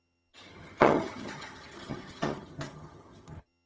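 A few knocks and clatter of objects handled on a tabletop, the loudest a sharp knock about a second in, with lighter knocks later, over faint room noise.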